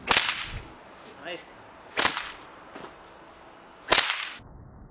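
Leather bullwhip cracked three times, about two seconds apart: three sharp cracks, each trailing off briefly.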